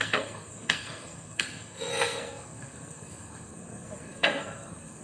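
Metal knocks at irregular intervals, like a hammer striking steel tube: about six blows, two of them closely doubled near the start, and a couple ringing briefly.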